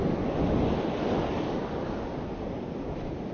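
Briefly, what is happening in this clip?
Ocean surf washing onto a beach, with wind buffeting the microphone.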